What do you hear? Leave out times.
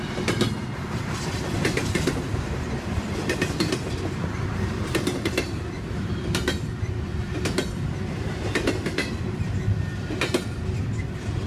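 CSX double-stack container freight train rolling past.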